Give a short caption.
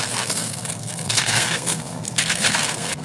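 Dry, crumbly grey concrete blocks crushed in the hands: gritty crunching as pieces break apart, with grit and dust pouring and trickling from the fingers, rising and falling in uneven waves.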